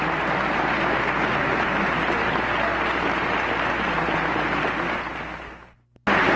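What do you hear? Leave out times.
Concert-hall audience applauding steadily.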